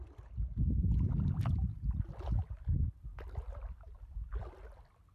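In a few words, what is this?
wind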